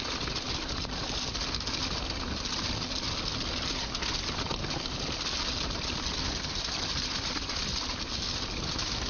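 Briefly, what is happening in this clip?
Mountain bike (Santa Cruz Bronson) riding down a wet, rocky track: a steady noise of wind on the microphone and tyres rolling over stones and gravel.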